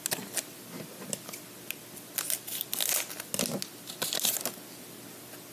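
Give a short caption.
Wrapper of a trading card pack being torn open and crinkled.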